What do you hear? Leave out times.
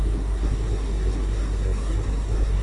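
Steady low hum and hiss, with a faint vehicle engine note underneath whose pitch slowly rises and falls as it drives.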